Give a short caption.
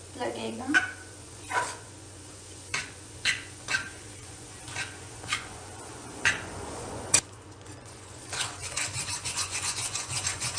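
Metal spatula stirring and scraping besan (gram flour) roasting in ghee in an aluminium pan: separate scrapes and taps against the pan.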